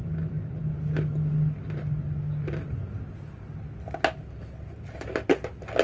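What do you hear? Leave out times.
Chewing and crunching mouthfuls of laundry starch and cornstarch.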